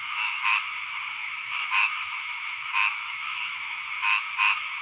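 Frogs croaking: about six short rattling croaks at uneven spacing, a few in quick pairs, over a steady high-pitched background chorus.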